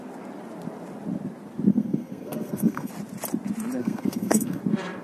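Indistinct low voices, with several sharp clicks in the second half.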